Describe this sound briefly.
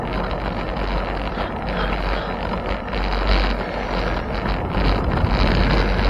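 Wind rushing over the microphone during a bicycle ride, a steady noise that swells and fades.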